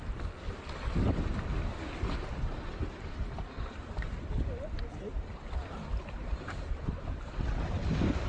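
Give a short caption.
Wind buffeting an action camera's microphone, over seawater splashing and lapping around swimmers and rocks, with many short splashes.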